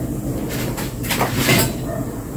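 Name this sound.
dishes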